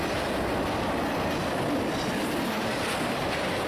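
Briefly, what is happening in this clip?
CSX intermodal freight train passing at speed: a steady, loud rolling noise of steel wheels on rail as container-laden well cars go by.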